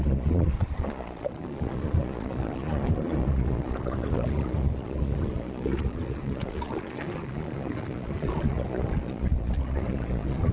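Wind buffeting the microphone: a loud, gusty, uneven rumble.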